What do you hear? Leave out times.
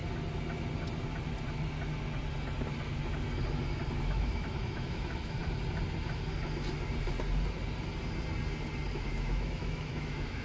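Scania truck's diesel engine running with road rumble, heard from inside the cab as the truck drives downhill.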